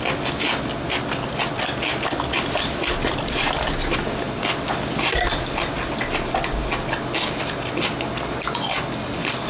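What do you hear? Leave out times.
Close-miked mouth sounds of chewing and biting soft food, here North Korean tofu rice (fried tofu pockets stuffed with rice and chili sauce): a steady run of short wet clicks and smacks.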